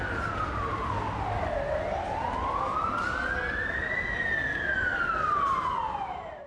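Emergency vehicle siren wailing, a slow rising and falling tone. It peaks about three and a half seconds in and drops through two long falls. It cuts off abruptly near the end.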